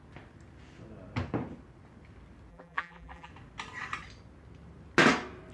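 Separate metal clunks and knocks from the squeegee and flood bar holders of a flatbed screen-printing press, moved down and along by hand, with the loudest knock about four and a half seconds in.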